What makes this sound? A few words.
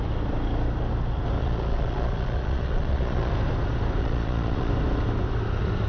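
traffic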